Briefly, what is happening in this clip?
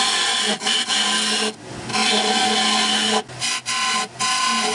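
Turning tool cutting the inside of a wooden bowl spinning on a lathe: a continuous scraping hiss of shavings peeling off the wood, broken by a few brief gaps where the tool leaves the surface.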